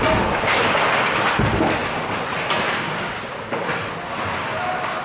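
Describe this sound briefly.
Live youth ice hockey play heard from rinkside: skates scraping the ice, with repeated sharp clacks and thuds from sticks, puck and players hitting the boards.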